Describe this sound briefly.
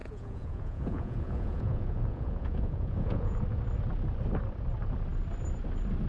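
Toyota Land Cruiser HDJ100 4x4 driving slowly over a rough, stony dirt track.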